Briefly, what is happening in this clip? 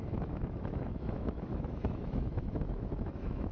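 Amphibious tour bus's engine running as it cruises across the water, under a loud, steady rumble of wind buffeting the microphone.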